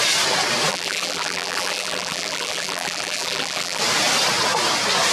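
Outdoor ambience: a steady hiss with a few short, soft rustling noises.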